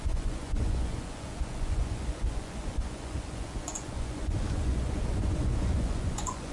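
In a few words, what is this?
computer mouse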